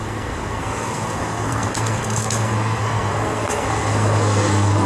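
Low, steady hum of a vehicle engine that grows louder in the last second or so, with a few sharp clicks about one and a half and three and a half seconds in.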